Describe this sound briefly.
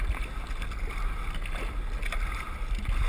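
A sea kayak being paddled: the paddle blades dip into choppy water and small waves splash against the hull, over a low rumble of wind on the microphone.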